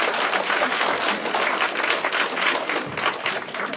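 Crowd applauding with many hands clapping, thinning out near the end.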